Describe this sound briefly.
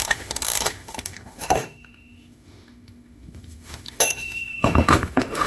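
Ratchet wrench clicking as it unscrews the oil filter housing cap on a BMW N20 four-cylinder engine.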